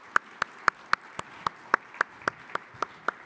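Audience applauding, with one pair of hands clapping steadily and close to the microphone at about four claps a second over the softer clapping of the crowd.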